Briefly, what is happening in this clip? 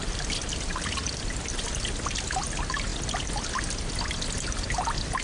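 Water trickling steadily, with many small scattered drips and splashes throughout.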